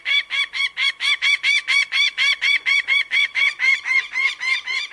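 A hawk calling in a rapid, steady series of short, arched notes, about four a second.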